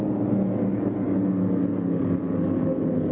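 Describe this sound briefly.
Offshore racing powerboats passing at full speed, a Fountain race boat among them. Their engines make a loud, steady drone with several pitches that shift slightly as the boats go by.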